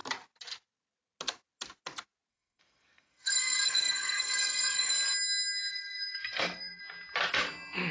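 A few short knocks, then an old black desk telephone's bell rings once for about two seconds. Near the end the handset is snatched up with a clatter of knocks.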